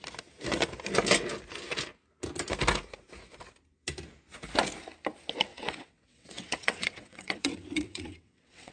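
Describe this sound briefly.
Phone handling noise: irregular rustling and crackling with scattered sharp clicks as the microphone is rubbed and moved against something soft, with a few brief quiet gaps.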